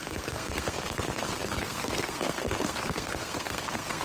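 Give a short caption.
Heavy rain pattering densely on a surface, thick with close drops.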